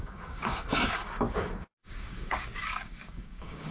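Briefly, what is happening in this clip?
Irregular sharp knocks and clicks, about a dozen of them, with rubbing and scraping noise between them, like hands working with hard objects.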